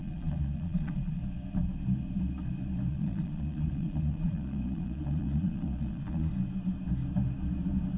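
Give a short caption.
Ravenglass & Eskdale Railway's 15-inch-gauge steam locomotive 'Northern Rock' on the move, heard from its cab side: a steady, heavy rumble.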